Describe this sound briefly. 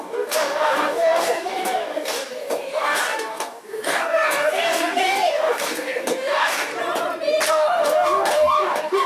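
A large group singing and shouting together, with hand claps throughout.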